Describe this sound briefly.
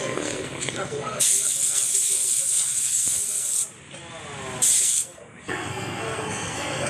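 Two bursts of hissing from a pressurised spray nozzle at a stripped motorcycle engine.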